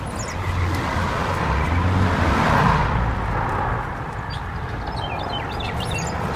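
A car passing by, its noise swelling to a peak about two and a half seconds in and then fading. Birds chirp in the second half.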